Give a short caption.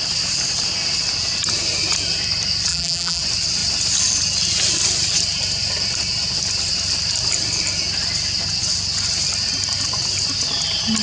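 Steady high-pitched drone of insects, with a low rumble underneath.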